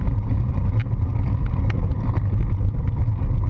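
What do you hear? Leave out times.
Steady low rumble of wind on the microphone and tyres rolling over the ground, heard from a GoPro on a bicycle's handlebar while riding.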